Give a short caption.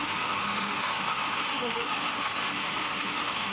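Electric mixer grinder (mixie) running, whirring as it grinds biscuits into crumbs.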